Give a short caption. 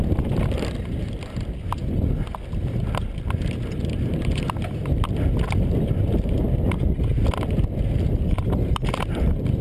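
Mondraker Kaiser downhill mountain bike descending a dirt trail at speed: a constant rumble of wind and tyres on the dirt, with many sharp clicks and knocks as the bike's chain and frame rattle over bumps.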